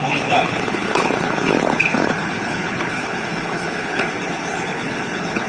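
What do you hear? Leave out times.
Outdoor court ambience: a steady background of traffic noise with people talking now and then, and a few short sharp knocks of tennis balls being struck.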